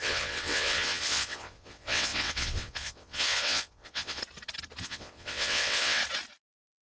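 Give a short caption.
A small shovel blade scraping and chopping at hard-packed snow in quick, irregular strokes.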